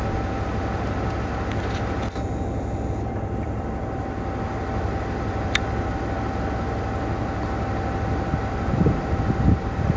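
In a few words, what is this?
wind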